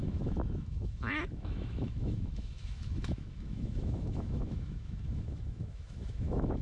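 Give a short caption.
Ducks quacking.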